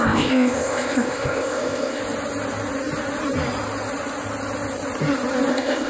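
A disturbed honeybee colony, opened up in a tree trunk during a hive rescue, buzzing in a steady drone whose pitch wavers slightly, with a few soft knocks.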